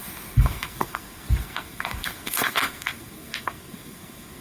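Plastic cereal bag crinkling as it is handled, a string of sharp crackles with a couple of soft thumps, going quiet for the last second.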